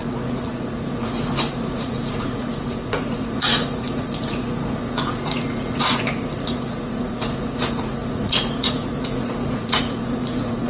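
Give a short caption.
A person eating fried food close to the microphone: wet chewing, lip smacks and finger-sucking clicks, scattered and irregular.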